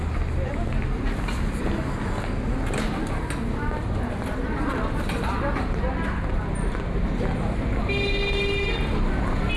Jian road, Shanghai - in the Street
Walking the streets in the small community, Pedestrians, Traffic Sound, Binaural recording, Zoom H6+ Soundman OKM II ( SoundMap20131126- 30)
Shanghai, China, 26 November